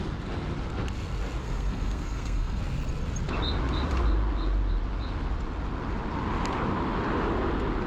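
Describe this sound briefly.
Street traffic heard from a moving bicycle: steady noise of cars and motor scooters, with wind rumbling on the microphone.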